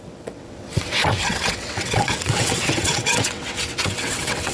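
Stiff paper and cardboard rustling and crinkling as they are handled, with small irregular taps and clicks, starting about a second in.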